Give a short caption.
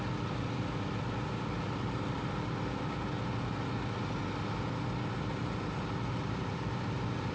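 Small gasoline engine on a pontoon suction-dredge barge running steadily at a constant speed, powering the dredge pump as it sucks pond muck.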